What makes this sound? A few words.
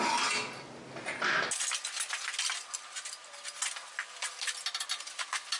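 metal clinking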